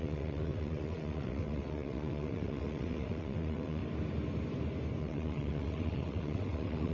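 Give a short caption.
Steady rumble of an express passenger train running, heard at an open carriage window: wheels on the rails and rushing air, with a low hum underneath.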